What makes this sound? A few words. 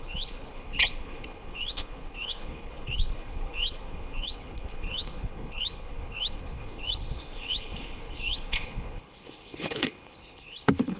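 bird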